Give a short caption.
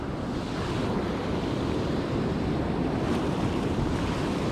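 Surf washing up a sandy beach, a steady rush of breaking whitewater that swells and eases as waves run in, with wind buffeting the microphone.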